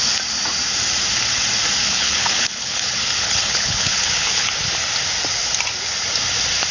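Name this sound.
deep frying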